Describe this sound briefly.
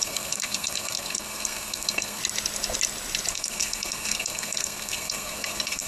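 Underwater crackling on a rocky reef: a dense, irregular stream of sharp clicks and snaps, the sound snapping shrimp make, over a faint steady hum.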